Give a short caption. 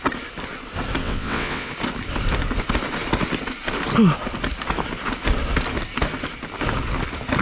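Mountain bike rolling over loose rocks.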